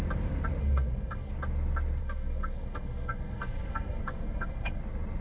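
Scania S500 truck engine running at low speed, heard from the cab as a steady low rumble while the tractor unit creeps forward. A light, even ticking runs over it, about three ticks a second.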